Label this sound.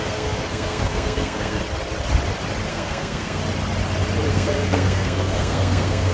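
machinery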